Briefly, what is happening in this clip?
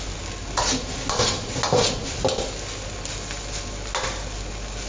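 Fried rice sizzling steadily in a steel wok.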